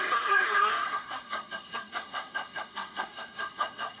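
LMS Class 8F steam locomotive sound file played by a DCC sound decoder through a model locomotive's speaker. A steam whistle is held until about a second in, then the exhaust chuffs steadily at about five beats a second.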